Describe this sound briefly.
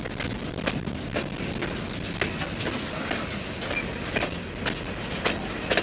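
Norfolk Southern freight train's covered hoppers and tank cars rolling past close by: a steady rumble of steel wheels on rail.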